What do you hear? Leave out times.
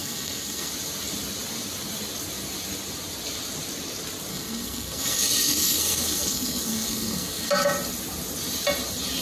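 Butter, onion and garlic sautéing in a steel saucepan, sizzling softly, with stronger bursts of sizzle as a spoon stirs them.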